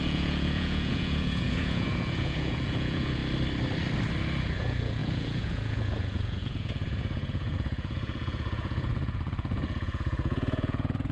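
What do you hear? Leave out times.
Kawasaki KLX300R dirt bike's single-cylinder four-stroke engine running under way, revving up and easing off several times as it is ridden.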